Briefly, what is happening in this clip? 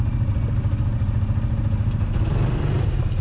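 Motor vehicle engine running steadily while driving, heard from on board as a constant low rumble with a fast flutter.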